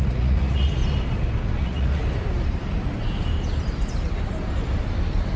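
Steady low rumble of city street traffic, the engine and tyre noise of passing cars and buses, with faint voices.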